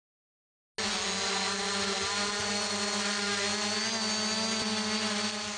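Small folding-arm quadcopter drone hovering close by, its propellers giving a steady multi-tone whine that starts suddenly about half a second in.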